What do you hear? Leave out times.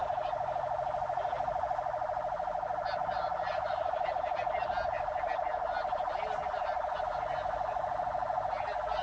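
Fire engine's siren held on one steady, unbroken tone, heard loud from inside the cab. Underneath.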